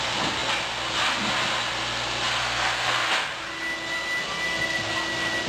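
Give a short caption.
Automated robotic welding line running.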